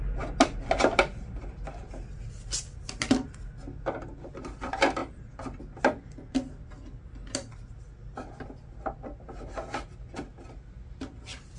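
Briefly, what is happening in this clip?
Plastic divider inserts being slid into the slots of a plastic organizer caddy: irregular scraping of plastic on plastic with many sharp clicks as panels seat.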